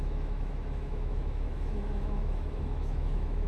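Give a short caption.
A city bus's engine and road noise, a steady low rumble, heard from inside the moving bus.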